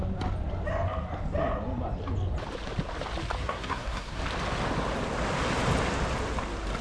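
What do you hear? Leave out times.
Sea surf washing on a beach, with wind buffeting the microphone.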